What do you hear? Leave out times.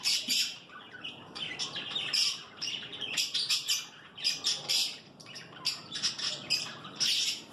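A colony of caged budgerigars and blue masked lovebirds chirping and squawking, a constant chatter of short, shrill calls coming in quick bursts.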